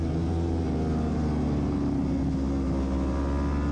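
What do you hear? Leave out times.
Yamaha R3 parallel-twin sport bike engine under hard riding.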